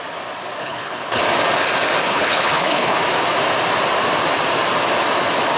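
Fountain water splashing: jets and a cascade falling into a basin make a steady rushing noise. About a second in it jumps louder and brighter, then holds steady.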